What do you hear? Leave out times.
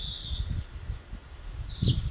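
Birds chirping: a few short, high whistled calls, some gliding down in pitch and one rising and falling, over a low steady rumble.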